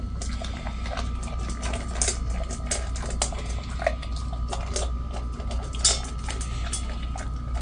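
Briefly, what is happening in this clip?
Jindo dog eating dry kibble from a stainless steel bowl: rapid, irregular crunching and kibble clicking against the metal, with a steady hum underneath.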